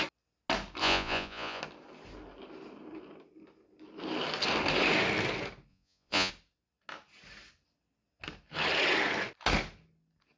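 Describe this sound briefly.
Art supplies being handled and set down on a tabletop: a series of sharp knocks and clacks.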